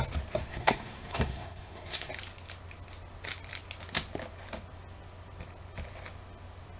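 Hands handling and opening a cardboard product box: irregular light scrapes, rustles and clicks, thinning out after about five seconds.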